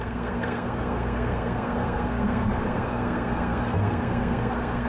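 Steady low mechanical hum with a thin steady tone, with faint scraping from a knife working under a fish's skin and one soft knock about four seconds in.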